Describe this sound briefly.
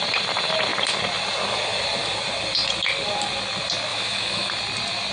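Hot oil bubbling and sizzling around a ball of antasha pitha batter deep-frying in a kadai.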